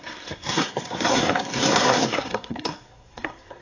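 Plastic chess pieces tipped out of a cloth drawstring bag onto a vinyl roll-up board, clattering against each other and the board for about two seconds.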